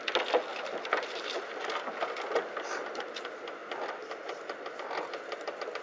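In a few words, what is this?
shovelled earth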